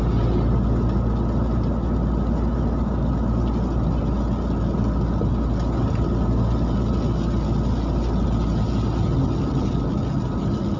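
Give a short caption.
Steady car cabin road noise: engine hum and tyre roar on a wet road while cruising at an even speed.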